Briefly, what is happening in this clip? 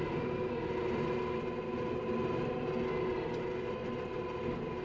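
Skid steer running its hydraulic power rake attachment, heard from inside the cab: a steady engine hum with a whine over it, sagging slightly in pitch now and then as the machine takes load.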